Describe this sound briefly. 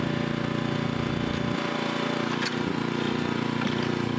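The small engine of a Central Machinery towable backhoe runs steadily while the boom and bucket dig, with a few short sharp knocks along the way.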